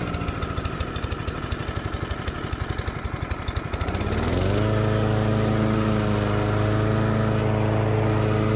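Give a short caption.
Cub Cadet SC500K's 173cc mower engine cutting tall, thick grass.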